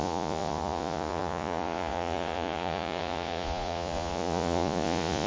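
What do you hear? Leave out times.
Ocean surf breaking on a beach, with wind: a steady rushing.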